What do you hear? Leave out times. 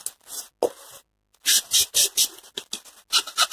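Small paint-loaded sponge rubbed in quick short strokes against an EVA-foam petal, a dry scratchy rubbing.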